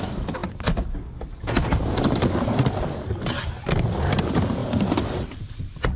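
Skateboard wheels rolling over skatepark ramp surfaces, a steady rumble, with several sharp clacks of the board as it pops an ollie and lands in the second half.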